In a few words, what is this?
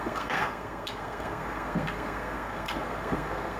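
spoon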